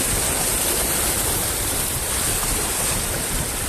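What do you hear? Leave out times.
Sea waves washing in and breaking against shoreline rocks, a steady rushing surf, with wind buffeting the microphone.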